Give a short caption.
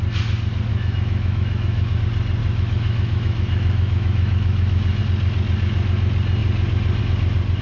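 Diesel locomotive engine running steadily, with a deep, fast-pulsing drone.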